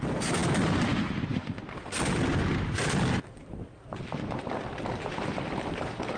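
Heavy gunfire and blasts: a loud burst cuts in suddenly and rings on for almost two seconds, then two more sharp blasts come close together. A steadier din with scattered cracks follows.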